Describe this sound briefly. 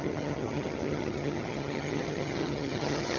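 Sea surf washing in over flat shoreline rocks: a steady rush of churning water.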